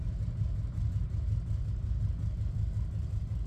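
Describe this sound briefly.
SAAB B17A's 14-cylinder Twin Wasp radial engine idling steadily with its propeller turning, getting slightly quieter over the half-minute.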